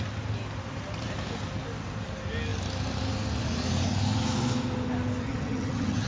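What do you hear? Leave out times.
Street traffic.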